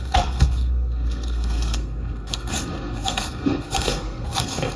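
Knife cutting an onion on a cutting board: a sharp knock about a third of a second in, then irregular short cutting taps.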